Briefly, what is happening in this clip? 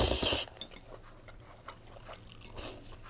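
Close-miked eating: a person biting and chewing mouthfuls of pasta, a dense run of wet chewing clicks with some crunchy bites.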